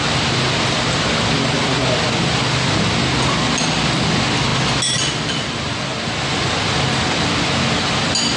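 Spoons and forks clinking against ceramic plates about four times, the loudest a little past halfway, over a steady background hiss.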